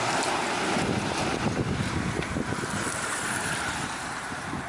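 Racing recumbent trikes passing close by: tyre and drivetrain noise swells over about two seconds, peaks, then fades as they go away, with wind buffeting the microphone.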